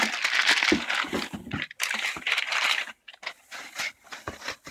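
Thin plastic bag crinkling and rustling as hands pull it open inside a cardboard box. The rustling is thickest in the first three seconds, then gives way to a few short knocks and crackles.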